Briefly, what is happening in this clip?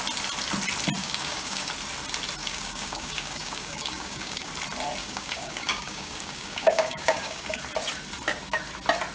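Ground sesame, peanut and coconut masala paste sizzling as it drops into hot oil in a frying pan.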